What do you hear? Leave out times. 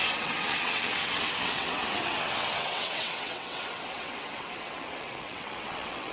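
Twin-engine jet airliner's engines as it passes low overhead on landing approach.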